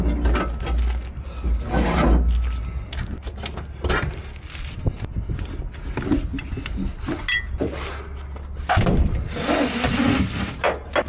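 Irregular knocks, clanks and rustling, as of gear being handled, over a steady low rumble.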